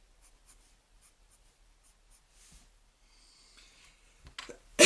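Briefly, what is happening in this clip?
Felt-tip marker scratching faintly on paper in short strokes.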